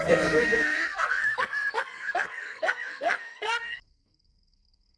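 A man laughing loudly in a run of about seven short 'ha' bursts, each falling in pitch, that cuts off suddenly about four seconds in. Faint crickets chirp steadily after it.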